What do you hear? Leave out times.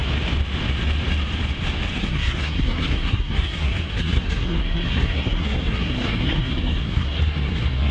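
Long container freight train hauled by an electric locomotive rolling past: a steady, continuous rumble of wheels on rail with no breaks or distinct clanks.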